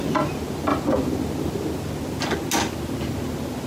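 Light clicks and taps from hands working a portable suitcase record player over a quiet room: three in the first second or so, then a quick run of three nearly three seconds in, the last the loudest.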